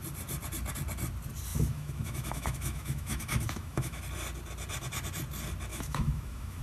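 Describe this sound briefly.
Number two graphite pencil scratching lightly on paper in short sketching strokes, with a few sharp clicks.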